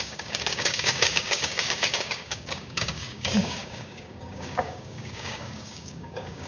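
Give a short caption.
Hands mixing a raw dumpling filling of shredded vegetables and meat in a glass bowl: irregular squishing and rustling strokes with small knocks against the glass.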